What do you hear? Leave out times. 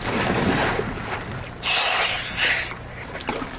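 Water splashing and rushing around a moving boat, coming in several loud surges.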